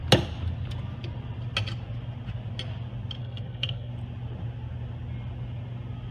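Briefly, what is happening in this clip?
Sharp metal clicks and knocks as a hex key works the set screws on a Rolladeck windshield-setting bracket, loosening them.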